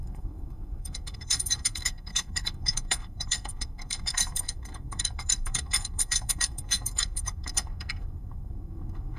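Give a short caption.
Ratchet wrench clicking in several runs of rapid ticks as it tightens the bolts holding a timing pointer to an LS engine's front timing cover, with scattered metal clinks of the tool and bolts before the first run.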